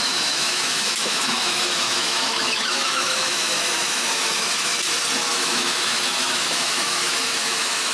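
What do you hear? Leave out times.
Steady hiss of highway traffic, with faint tones of passing vehicles slowly gliding up and down, and a few sharp clicks scattered through.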